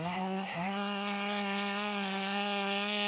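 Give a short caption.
Stihl chainsaw ripping a log lengthwise, running at high revs under load.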